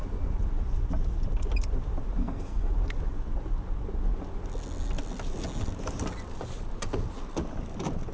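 Wind buffeting the microphone with a steady low rumble, mixed with choppy water slapping against a small fishing boat's hull and scattered light knocks; a brighter hiss joins about four seconds in.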